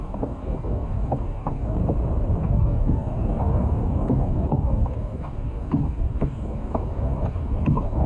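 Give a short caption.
Wind buffeting the microphone of a kayak-mounted camera, with choppy water lapping against the plastic kayak hull and scattered clicks and knocks.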